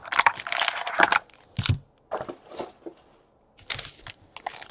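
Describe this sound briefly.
Plastic wrapping crinkling and tearing as a sealed trading-card box and its pack are torn open by hand, with sharp taps of cardboard.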